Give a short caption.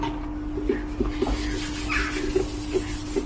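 A Grimex cleaning wipe rubbed and scrubbed over a hard plastic glove box, with a few sharp knocks as the box is turned over in the hands.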